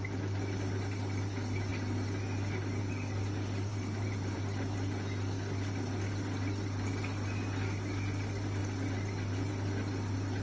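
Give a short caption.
Beko BKY 2317 B washing machine starting to move water, with the drum at rest.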